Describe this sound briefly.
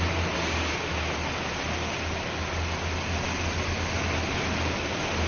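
Small waves washing up a sandy beach: a steady wash of surf that swells and eases slowly, over a constant low hum.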